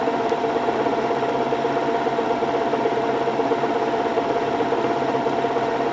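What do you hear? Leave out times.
A small machine running with a steady whirring hum that holds a few fixed tones and does not change.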